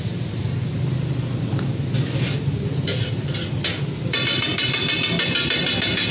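Metal spatula scraping and then clanking rapidly against a flat metal griddle, about six strikes a second from about halfway in, over a steady low hum.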